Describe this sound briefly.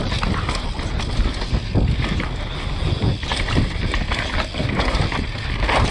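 Mountain bike descending a rough dirt downhill trail: wind buffeting the camera microphone over tyre noise on dirt and roots, with repeated clatter and knocks from the bike over bumps.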